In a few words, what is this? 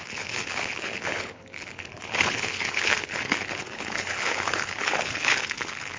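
plastic wrap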